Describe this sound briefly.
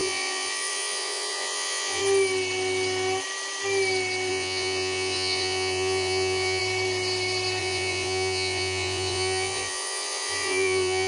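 Dremel rotary tool running at high speed as its bit carves wood, a steady high whine whose pitch sags briefly now and then as the bit bites in.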